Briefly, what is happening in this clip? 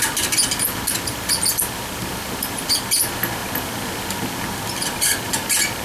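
Solder flux crackling and spitting in short, irregular bursts of clicks as a soldering iron melts solder on a circuit-board pad, while desoldering a blown capacitor.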